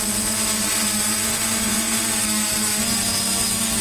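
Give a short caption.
Multirotor camera drone's electric motors and propellers humming steadily while hovering, their pitch wavering slightly as the motors adjust.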